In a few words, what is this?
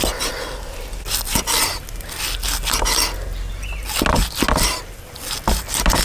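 eating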